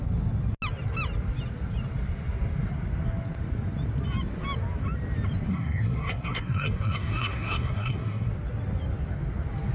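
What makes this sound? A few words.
gull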